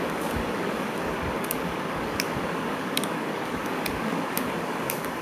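Scissors snipping through thin cardboard to enlarge finger holes: short, sharp snips at irregular intervals, roughly once a second, over a steady background hiss.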